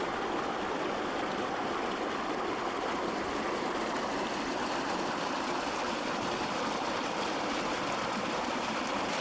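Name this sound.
running water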